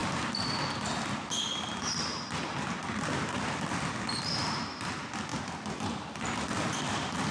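Many basketballs dribbled at once on a gym floor, an irregular clatter of overlapping bounces, with a few short high squeaks from sneakers on the court.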